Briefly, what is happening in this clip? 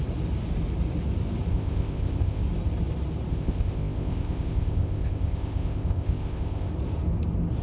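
A car driving on a wet road in the rain, heard from inside the cabin: a steady low rumble of engine and tyres, with the hiss of rain on the car.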